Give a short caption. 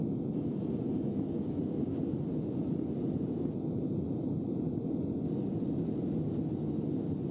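Steady cabin roar inside an Airbus A320 climbing out after takeoff: its jet engines and the rushing airflow, heard from a window seat by the wing, deep and unchanging.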